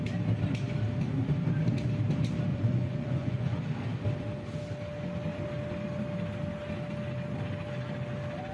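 Glass-working furnace burners and blowers running with a steady low rush, with a thin steady whine over it and a few sharp clicks in the first few seconds.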